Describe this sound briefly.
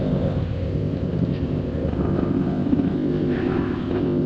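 Motocross bike engine revving up and down as it is ridden round the track.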